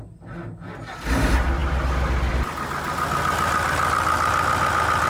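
A tractor engine being cranked over and catching about one and a half seconds in, then running steadily with a high whine. It stops abruptly just before the end.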